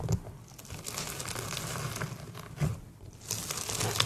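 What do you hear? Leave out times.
Crunchy slime packed with foam beads and chunks being pressed and dug into by hand, giving a dense run of crackling and crunching pops.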